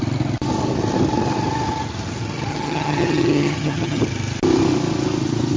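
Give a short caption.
Small motorcycle engines running steadily while riding along a dirt road.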